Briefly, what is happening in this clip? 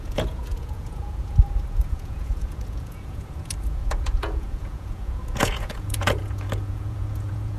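Male Eurasian bullfinch feeding at a tray of sunflower seeds: irregular sharp clicks and taps of its beak cracking seeds and knocking the husks and feeder.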